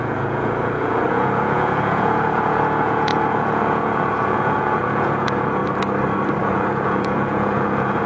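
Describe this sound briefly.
ATV engine running under way, its pitch dipping and rising as the throttle changes, with a few brief sharp ticks scattered through.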